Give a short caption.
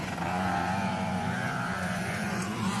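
Several 50cc racing motorcycle engines running at high revs, their pitch wavering up and down as they accelerate and ease off.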